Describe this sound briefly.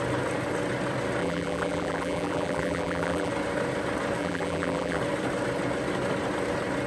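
Milling machine running steadily, its spindle and gearing giving a constant hum while a piston's valve cut-out is milled with the rotary table being turned by hand.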